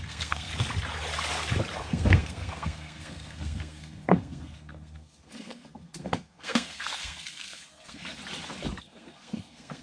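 Plastic Hobie fishing kayak being dragged over sand and launched into shallow water: the hull scrapes and the water sloshes, with a few sharp knocks on the hull. A low steady hum runs under the first half.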